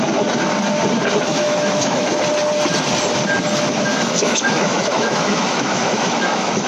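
Diesel-hauled passenger train passing close by: the steady rolling noise of its carriages on the rails, with scattered wheel clicks.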